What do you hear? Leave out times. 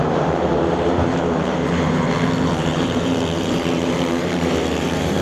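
Several speedway motorcycles racing together, their 500 cc single-cylinder methanol engines running hard. The engine notes rise and fall in pitch as the bikes go round.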